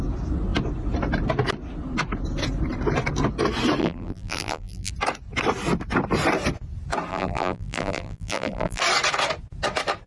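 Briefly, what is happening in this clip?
Handling of an ecoco plastic cosmetic organizer: a quick run of hard plastic clicks, knocks and scrapes as its drawers are slid and items are set in them, with metal jewelry clinking.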